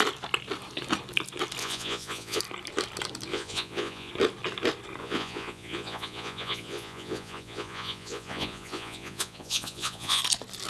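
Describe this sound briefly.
Close, crisp crunching and chewing of extra crispy fried chicken and a fried chicken sandwich: breading crackling irregularly as two people bite and chew.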